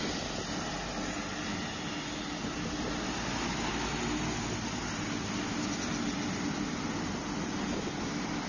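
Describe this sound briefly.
Wind rushing over the microphone of a phone on a moving bicycle, mixed with road traffic noise.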